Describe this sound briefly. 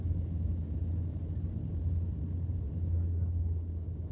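Turboprop airliner cabin noise during landing: a steady low engine drone with a faint high whine that rises and falls.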